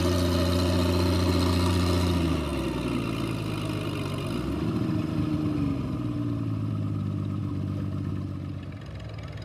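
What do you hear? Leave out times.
Antique farm tractor engine running hard under full load while pulling a weight-transfer sled, with a steady, loud note.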